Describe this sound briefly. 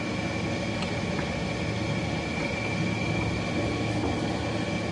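Air compressor running steadily in the background as a low even hum and hiss with a faint high tone.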